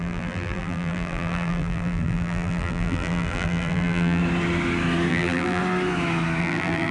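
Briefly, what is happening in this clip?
Two-stroke 30 hp Yamaha short-shaft outboard running at speed, pushing a small boat across flat water.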